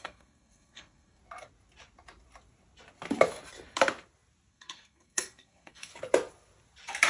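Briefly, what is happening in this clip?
Irregular clicks, knocks and short clatters of BOSS guitar pedals and their power cables being handled and plugged in.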